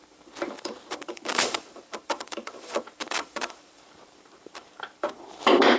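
Small metallic clicks and knocks as a small jack under the locomotive's axle is handled and tightened up, with one sharper click about a second in and a louder clatter near the end.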